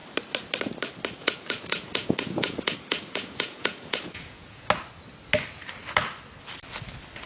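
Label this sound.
knife chopping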